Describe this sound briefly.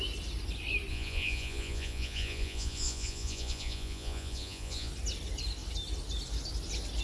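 Small birds chirping and twittering.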